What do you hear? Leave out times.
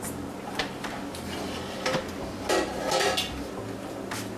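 Kitchen utensils and dishes clinking and knocking during food preparation.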